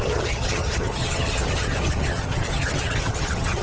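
A gloved hand pressing and spreading wet, thick-batter concrete mix (sand and Portland cement, tinted red) into a plastic form: quiet, irregular wet scraping and squishing.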